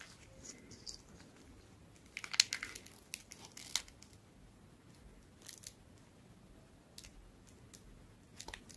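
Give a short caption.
Crinkly plastic candy wrapper being handled and torn open by hand, in irregular crackling bursts with quiet pauses between.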